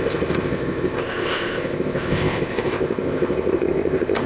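Yamaha R6 sportbike's inline-four engine idling steadily at a standstill.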